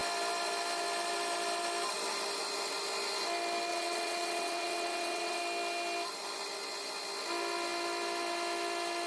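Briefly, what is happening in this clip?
Boxford BUD lathe running while a cutting tool turns down the outside diameter of a brass bar.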